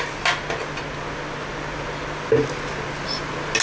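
A metal spoon clinking and scraping against a plastic blender jar and a glass bowl as a thick banana ice-cream mixture is scraped out: a few sharp clicks, a duller knock about halfway through, and the loudest clink near the end.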